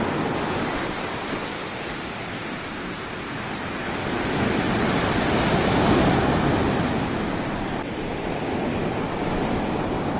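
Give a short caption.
Heavy surf: waves rolling in and breaking on a beach, the roar swelling and receding, with the sound jumping abruptly in level a few times.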